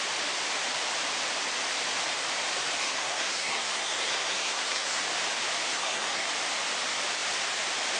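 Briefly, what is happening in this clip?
A mountain stream rushing steadily: a constant, unbroken hiss of running water.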